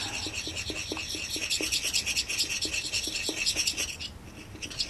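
Thin stirrer scraping around the inside of a small metal cup while mixing two-part epoxy: quick, repeated scratchy strokes, with a short pause about four seconds in before the stirring resumes.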